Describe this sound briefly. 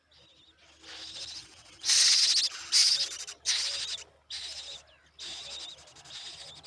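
House crow nestlings begging at the nest while a parent feeds them.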